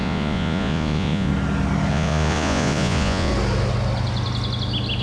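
An aircraft passing overhead: its noise swells to a peak about two and a half seconds in and drops in pitch as it goes by.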